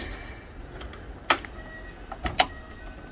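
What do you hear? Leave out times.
Keikyū 2100-series electric train coming to a halt at a station platform.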